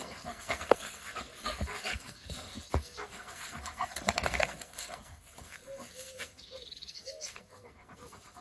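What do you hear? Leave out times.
Shepherd dog panting steadily, with scattered knocks and rustles.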